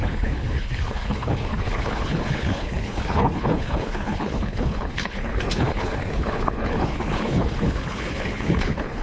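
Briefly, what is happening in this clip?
Wind buffeting an action camera's microphone over the tyre noise of a Specialized Turbo Levo electric mountain bike rolling fast on a dirt forest trail, with occasional knocks and rattles from the bike over bumps.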